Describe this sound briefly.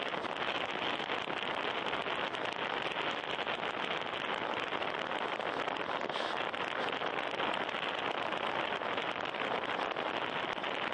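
Steady rushing noise of a vehicle driving along a dirt track at racing pace, with a fine rapid crackle mixed through it.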